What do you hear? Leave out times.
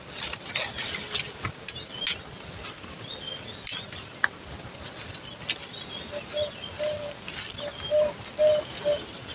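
Sparse small clicks and snaps of dry twigs and leaf litter being handled on the ground.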